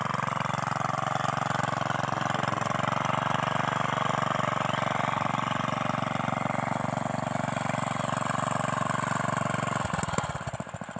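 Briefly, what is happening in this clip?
Small single-cylinder petrol engine of a walk-behind mini cultivator (hand tiller) running steadily as it works through grassy ground.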